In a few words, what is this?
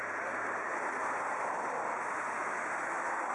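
locomotive steam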